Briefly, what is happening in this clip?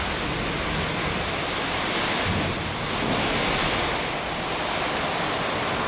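Heavy rain and strong cyclone wind, with wind buffeting the microphone: a dense, steady rushing noise that changes in tone a few times.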